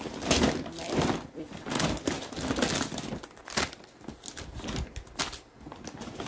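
Plastic wrapping of a Huggies diaper pack crinkling as it is handled, in irregular bursts.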